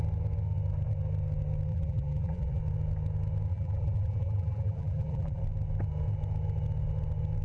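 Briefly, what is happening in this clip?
Yamaha outboard motor running steadily at high speed, with water rushing in the wake.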